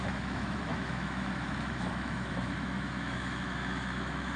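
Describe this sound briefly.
New Holland C238 compact track loader's diesel engine running steadily as it works.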